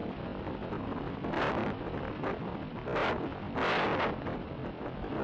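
Airflow rushing over the microphone of a camera riding on a flying RC model airplane, loud and steady, with several louder gusts of buffeting.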